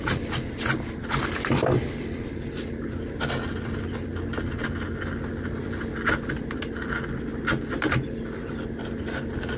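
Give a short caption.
Carving knife and small gouges cutting into soft cottonwood bark: irregular short scraping and crunching strokes.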